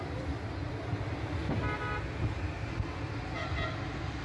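Steady road-traffic rumble with short vehicle horn toots: one ending just at the start, another about two seconds in, and a fainter one near four seconds. A single knock at about three seconds.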